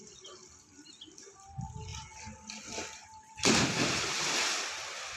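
Swimmers' light splashing in well water, then a loud splash about three and a half seconds in as a boy jumps into the water, dying away over a second or so.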